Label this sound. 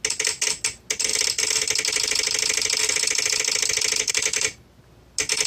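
relay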